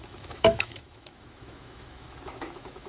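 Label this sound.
spatula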